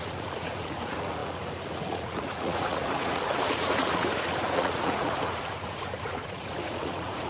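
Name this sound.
waves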